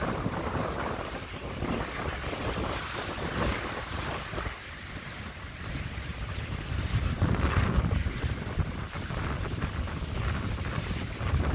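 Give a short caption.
Rough sea surf.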